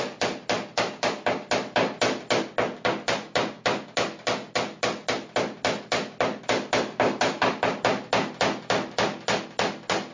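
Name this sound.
hammer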